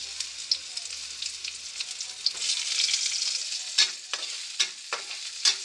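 Garlic and chopped red onion sizzling in hot oil in a metal wok. From about halfway through, a metal spatula stirs and scrapes against the pan in a run of sharp clicks.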